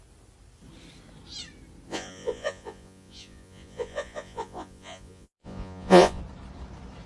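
A domestic cat giving a run of short, quick meows, then a second run a second or so later. After a short gap comes a louder, lower sound falling in pitch, and a sharp knock near the end.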